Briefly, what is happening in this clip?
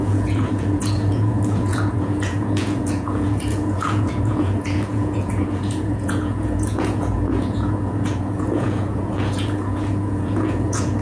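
Two people chewing mouthfuls of green grapes: wet squishing with many short, sharp clicks scattered throughout, as grapes are bitten and plucked from their stems. A steady low hum runs underneath.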